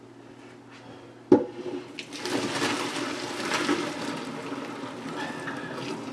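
A sharp clank about one and a half seconds in, then the pot of pasta water is poured off into a colander in the sink, a steady splashing pour that runs on to the end.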